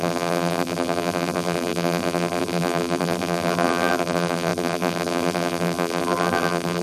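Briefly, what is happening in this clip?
Steady cabin rumble inside an Airbus A380-861 taxiing on the ground after landing, heard from a window seat over the wing, its Engine Alliance GP7200 engines at taxi power.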